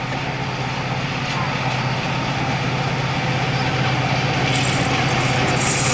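Diesel-hauled passenger train approaching: a steady engine hum that grows gradually louder, joined about four and a half seconds in by rising hissing wheel-and-rail noise as it draws near.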